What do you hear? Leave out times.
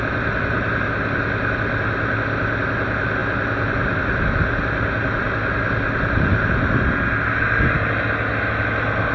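Large truck engine idling steadily, with a steady high whine over the low rumble.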